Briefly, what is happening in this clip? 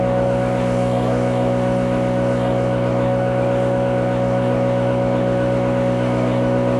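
Stihl BR 800 Magnum backpack leaf blower's two-stroke engine and fan running steadily at one unchanging pitch while it blows wet snow off a driveway.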